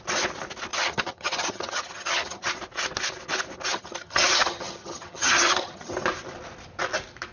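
A Civivi Elementum Button Lock folding knife blade slicing through printer paper in a paper-cut sharpness test, with rasping cut strokes and paper rustle. There is a run of short cuts, and two longer, louder slices come about halfway through.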